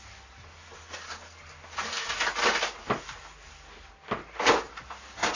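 Cardboard box rustling and scraping as a boxed mini fridge is worked out of it, in several rough bursts, loudest about two and a half seconds in and again about four and a half seconds in.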